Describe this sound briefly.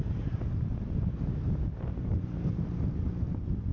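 Motorcycle engine pulling hard.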